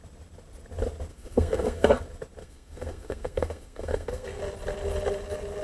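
Underwater sound under pond ice picked up by a submerged camera: scattered soft taps and clicks with patches of low rumble, and from about four seconds in a steady two-toned hum. The hum is the strange sound that is likened to an electric train or trolleybus running.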